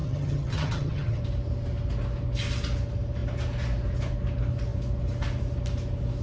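Room tone: a steady low electrical hum with a thin steady whine above it, and scattered short rustles and knocks, the loudest about two seconds in.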